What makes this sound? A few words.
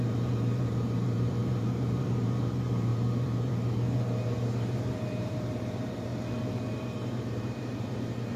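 mechanical hum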